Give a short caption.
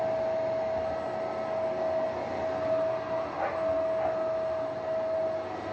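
Upright carpet cleaner running on carpet, its motor giving a steady high whine over a rushing suction noise as it is pushed back and forth.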